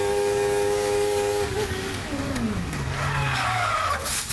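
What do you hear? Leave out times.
Honda CBR1000RR inline-four bike engine in a Spire GT3 racer at full throttle, its note rising and stepping with quick gear changes.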